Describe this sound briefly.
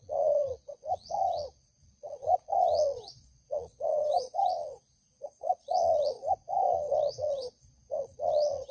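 Spotted doves cooing over and over: short falling coo notes in quick runs with brief pauses. A small bird's high chirps repeat above the coos, over a thin steady high tone.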